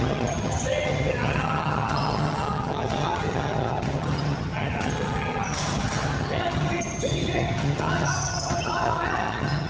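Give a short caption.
Indoor basketball game: a basketball dribbled and bouncing on a wooden court, with people's voices throughout, all echoing in a large hall.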